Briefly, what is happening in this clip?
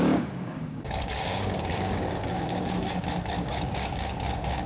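Cars and hot rods driving past one after another with their engines running.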